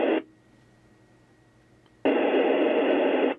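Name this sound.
radio receiver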